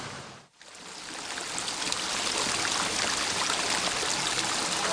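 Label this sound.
stream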